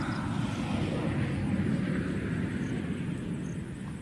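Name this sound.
engine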